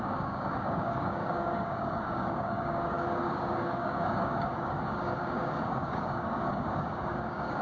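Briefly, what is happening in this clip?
Steady road and engine noise heard from inside a moving vehicle's cabin, with the tyres running on the concrete interstate pavement at highway speed.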